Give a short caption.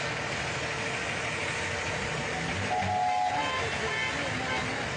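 Tractor-trailer engine idling.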